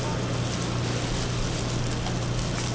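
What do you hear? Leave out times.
Food-stall kitchen noise: a steady low hum under an even hiss.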